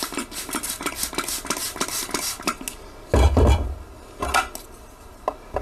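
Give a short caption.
Tabletop handling sounds from stencil printing: paint jars and tools clinking and scraping.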